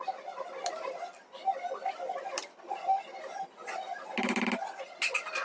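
A metal spoon clicking and scraping against a steel pot as cooked biryani rice is stirred, with several sharp ticks over a low background murmur. A brief, loud pitched sound cuts in about four and a half seconds in.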